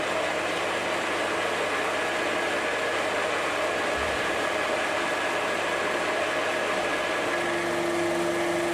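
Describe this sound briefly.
Small animal-feed pellet mill driven by an electric motor, running steadily as feed is poured into its hopper.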